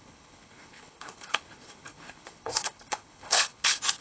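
Small plastic clicks and taps as a battery is fitted into a Panasonic Lumix G7 camera body: light scattered ticks, then a quick run of louder clicks in the second half.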